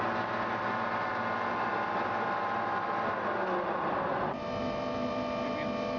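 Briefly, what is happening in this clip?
Steady hum of industrial machinery running, many steady tones sounding together.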